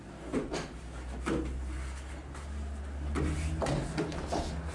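Thuds and scuffs of two grapplers' bodies and gis hitting and shifting on foam dojo mats during a roll: a string of sudden knocks, more of them and louder in the second half, over a steady low hum.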